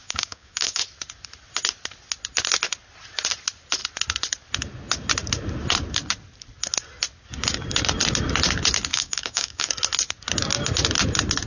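Wood campfire crackling, with dense, irregular sharp pops as the burning wood throws sparks. Three stretches of low rushing noise, each a second or two long, run under the crackle.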